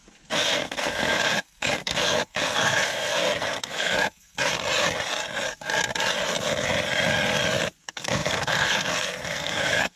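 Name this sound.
ice auger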